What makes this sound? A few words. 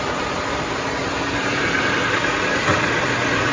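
lathe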